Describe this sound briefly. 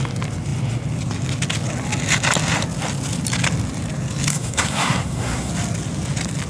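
Hands crumbling handmade lumps of dry, sandy dirt: a crunchy crackling with gritty soil trickling down through the fingers.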